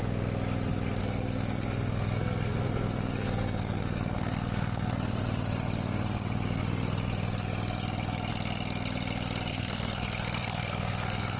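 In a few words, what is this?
lawn mower engine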